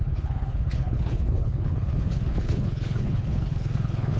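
A vehicle engine running steadily, a low pulsing rumble, with light scattered rattles.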